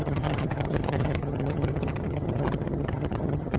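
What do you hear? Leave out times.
Small fishing boat under way on a river.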